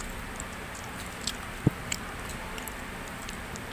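Close-miked eating sounds: mouth clicks and smacks of chewing, with small wet clicks from grilled chicken being torn apart by hand. There is one louder knock a little over one and a half seconds in.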